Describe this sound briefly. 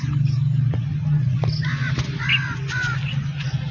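Crows cawing several times, faint, with a few short high chirps in between, over a low steady hum.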